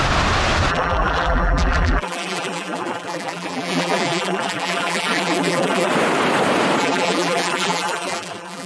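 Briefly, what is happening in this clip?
Ocean surf with wind buffeting the microphone in a deep rumble.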